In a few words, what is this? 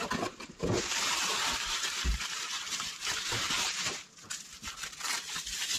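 packaging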